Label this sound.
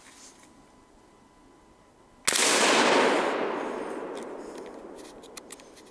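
gunshot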